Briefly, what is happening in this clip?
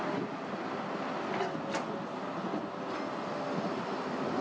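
Kato truck crane's diesel engine running steadily.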